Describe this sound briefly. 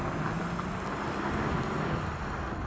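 1991 Mitsubishi 3000GT SL's 3.0-litre V6 running as the car drives along the street, its engine note rising and falling over a steady rush of road noise.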